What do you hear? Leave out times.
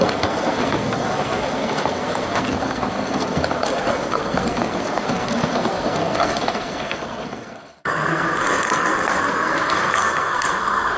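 G-gauge model steam-outline locomotive and coach running along the track: a steady mechanical running sound with scattered wheel and rail clicks, fading out.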